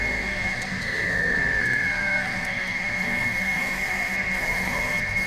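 Wood lathe running with a large blank spinning, giving a steady high-pitched whine, while a turning tool works the face to cut a mortise. A second tone slides down in pitch between about a half and two seconds in.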